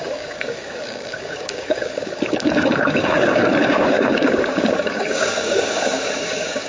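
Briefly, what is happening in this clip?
Scuba regulator breathing underwater, picked up through the camera housing.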